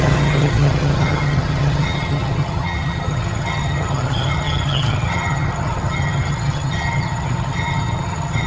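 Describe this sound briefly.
Freight train pulling out slowly.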